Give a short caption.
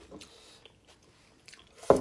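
Eating sounds: chewing and mouth noises of people eating soft millet dhido by hand.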